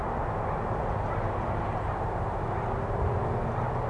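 Steady outdoor background noise: an even rush with a faint low hum under it, unchanging throughout.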